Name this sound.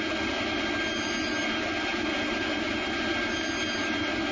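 CNC router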